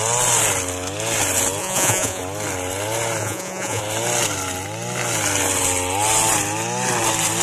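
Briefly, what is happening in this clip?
Ryobi MX143R backpack brush cutter's 41.5 cc engine running at high speed, its nylon line cutting tall grass and weeds.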